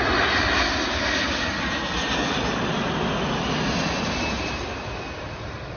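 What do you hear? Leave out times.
Boeing 747-400F's four turbofan engines passing low overhead on final approach.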